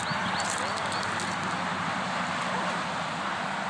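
Wooden-sided pull wagon with two children aboard rolling over grass and dirt, with footsteps alongside: a steady rustling clatter with scattered light clicks in the first second or so.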